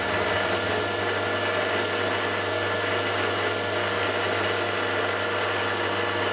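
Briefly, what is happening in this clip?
Warco Super Major milling machine running.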